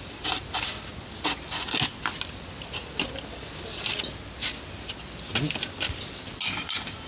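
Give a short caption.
Scissors cutting through the plastic wall of a canister: a run of irregular small snips and crackles.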